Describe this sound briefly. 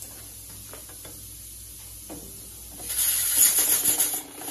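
Weeden No. 20 toy steam engine test-run on compressed air.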